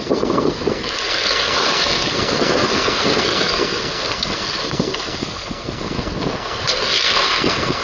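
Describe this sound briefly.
Wind buffeting the microphone and water rushing past the hull of a sailing yacht under way, swelling and easing in gusts.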